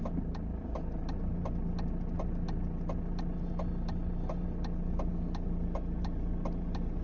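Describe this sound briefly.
Car engine idling with a steady hum, heard from inside the car, with a regular light ticking.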